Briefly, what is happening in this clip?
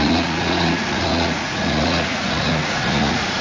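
Heavy diesel engine of a loaded log truck running.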